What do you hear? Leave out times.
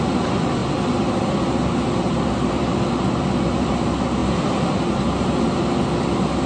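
JCB backhoe loader's diesel engine running steadily while the machine works.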